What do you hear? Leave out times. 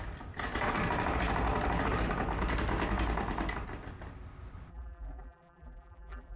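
Ratchet on a bow-tillering tree being worked in rapid clicks to pull the bowstring of a heavy horn-and-sinew bow further down.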